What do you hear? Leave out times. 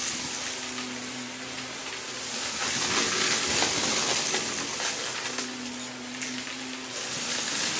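Shark upright vacuum cleaner running on carpet and sucking up crushed plastic debris. The motor hums steadily while the loose pieces rattle and clatter up through the machine in repeated surges as the head is pushed into the pile.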